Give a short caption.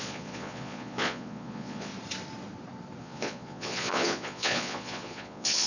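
Tools and small metal items being picked up and moved about on a cluttered workbench while someone hunts for a mislaid knife blade: scattered light knocks and clinks.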